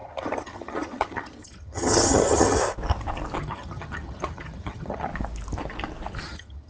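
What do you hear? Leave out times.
Close-miked eating of thin noodles (somyeon) in a spicy kimchi bibim sauce.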